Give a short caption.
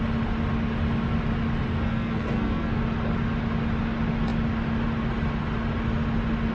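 A steady mechanical hum with a constant low tone, unchanging throughout.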